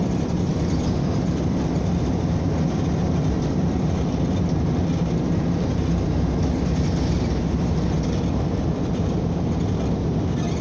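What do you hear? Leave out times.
Steady cabin noise of a LiAZ-5292.22 low-floor diesel city bus under way: a steady low engine hum with road and body noise.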